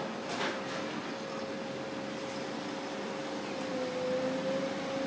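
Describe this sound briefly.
Hay-loading machinery and a forklift running steadily, with a steady whine that wavers a little in pitch over a lower hum.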